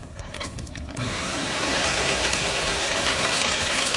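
Electric office paper shredder starting up about a second in and running steadily as a drawing is fed into it.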